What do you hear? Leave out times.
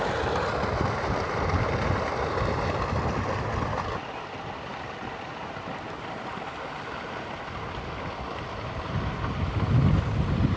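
Water from an irrigation pump's outlet pipe gushing into a concrete tank and spilling over its lip: a loud, even rush.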